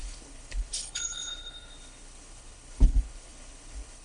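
A single bright bell-like ding about a second in, ringing for about a second as it fades. A dull thump about three seconds in.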